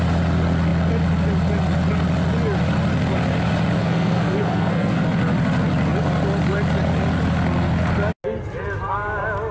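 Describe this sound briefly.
The four Wright R-3350 radial engines of a Boeing B-29 Superfortress running at low power as it taxis past, a loud, steady, deep engine sound with propeller beat.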